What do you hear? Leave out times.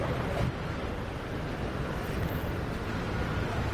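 Road traffic at a busy city intersection.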